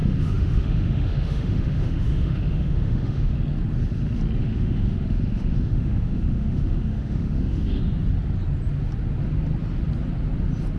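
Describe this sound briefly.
Outdoor city ambience: a steady low rumble of distant road traffic.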